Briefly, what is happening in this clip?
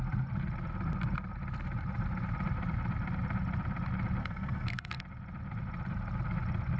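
Pre-1982 racing motorcycle engine running at low revs, heard close up from on the bike.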